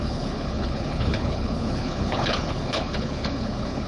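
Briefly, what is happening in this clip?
JCB backhoe loader's diesel engine running steadily under load as it pushes soil, with a few sharp metallic clanks from the machine and bucket.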